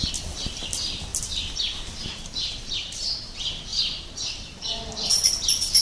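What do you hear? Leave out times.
Many small birds chirping and twittering continuously, a quick stream of short high chirps.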